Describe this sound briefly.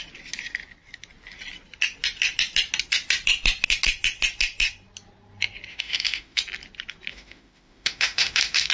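Small plastic doll figures being handled and set down on a hard surface.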